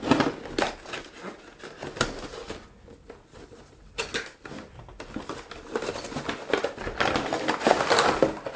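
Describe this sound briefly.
Toy packaging being handled and cut open with scissors.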